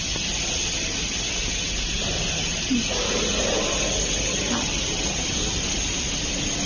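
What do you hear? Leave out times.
Steady, even hiss throughout.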